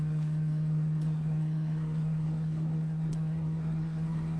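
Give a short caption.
Holden V8 race car's engine heard from inside the cabin, running at steady revs with an even, unchanging note over road and wind noise.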